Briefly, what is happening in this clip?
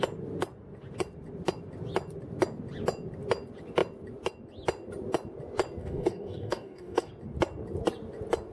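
Round wooden carver's mallet striking a chisel into a block of white stone.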